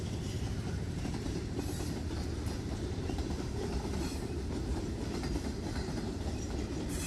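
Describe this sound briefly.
Arconic No. 9, a diesel switcher locomotive, sounds its multi-note horn in three blasts: long, short, long. This is its warning for the road crossing, heard over the steady running of its engine.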